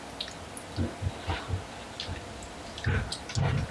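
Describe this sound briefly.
Kittens squirming and wrestling against their mother cat on a fleece bed: faint rustles and soft clicks.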